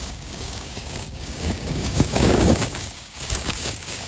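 Rustling and handling noise close to the microphone as the phone is moved about, loudest about halfway through.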